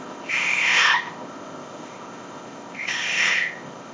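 A baby making two short, breathy squeals into a plastic bowl held at his mouth, each lasting under a second, the second one about three seconds in.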